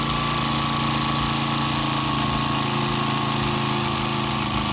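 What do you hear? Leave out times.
Small four-stroke generator engine running steadily.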